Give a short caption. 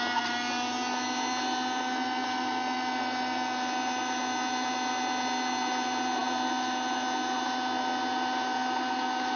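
Countertop 3-in-1 juicer-blender motor starting up.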